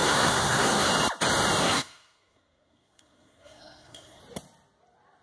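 Pneumatic ratchet running with a loud hiss of air, driving in a bolt that joins the engine to the transmission bell housing. It pauses briefly once and stops about one and a half seconds in, followed by a few faint clicks.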